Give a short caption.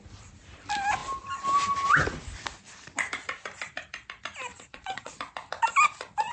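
Pug puppy whining.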